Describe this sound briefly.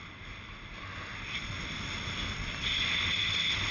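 Rossignol Soul 7 skis scraping and hissing over firm, wind-textured snow.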